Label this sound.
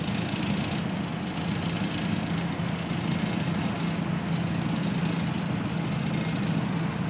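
bus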